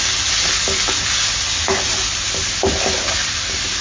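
Sliced vegetables sizzling as they are stir-fried in a wok. A spatula knocks against the wok about four times as they are tossed.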